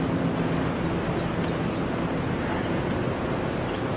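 Steady rushing noise with a faint low hum. About a second in, a bird sings a quick run of high, falling chirps.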